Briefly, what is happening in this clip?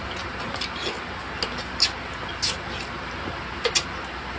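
Metal spoon clicking against a ceramic soup bowl during eating: a handful of light, sharp clinks at irregular intervals over a steady background hiss.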